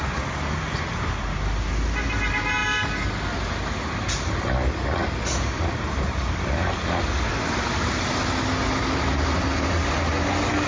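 Heavy city street traffic, a steady low rumble of engines and tyres, with a short vehicle horn toot about one and a half seconds in. Near the end an engine note rises slowly as a city bus pulls away.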